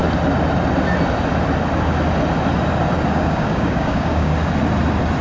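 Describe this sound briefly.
TTC Flexity Outlook articulated streetcar approaching on its street track and passing close by.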